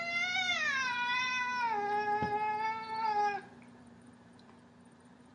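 Domestic cat giving one long, drawn-out meow that falls in pitch partway through and stops about three and a half seconds in.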